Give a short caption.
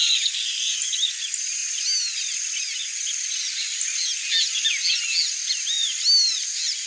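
Dense chorus of calling wildlife: many short, overlapping chirps and whistled notes over a steady high-pitched ringing tone. It sounds thin, with no low end.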